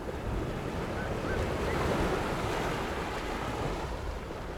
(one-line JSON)
{"title": "磯崎村, Fengbin Township - Sound of the waves", "date": "2014-08-28 16:52:00", "description": "sound of water streams, The weather is very hot\nZoom H6 MS+ Rode NT4", "latitude": "23.70", "longitude": "121.55", "timezone": "Asia/Taipei"}